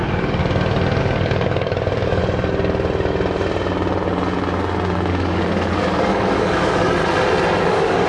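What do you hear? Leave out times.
Low-flying military helicopters passing overhead.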